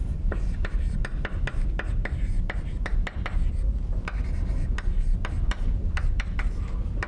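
Chalk writing on a blackboard: an irregular run of short taps and scratchy strokes, over a steady low hum.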